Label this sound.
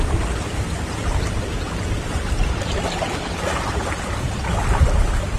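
wind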